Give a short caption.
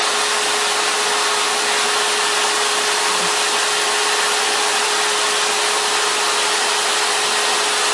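Steady whooshing hum of a running machine, like an appliance or fan, with a constant low tone and no change in level.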